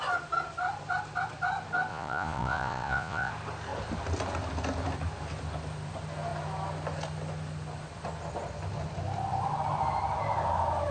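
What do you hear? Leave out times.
Barnyard poultry calling: a short run of notes.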